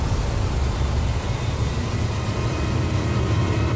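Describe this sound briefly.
Rotating steel trommel drum of a sand washing plant turning, with wet sand and water tumbling through it: a steady, deep rumble under a wash of noise.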